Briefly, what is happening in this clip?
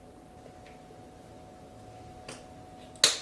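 Hand pepper mill being twisted to grind pepper.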